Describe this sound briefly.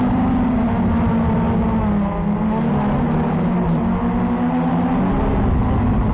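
A small drone's electric motors and propellers buzzing loudly up close, heard from the drone's own onboard camera.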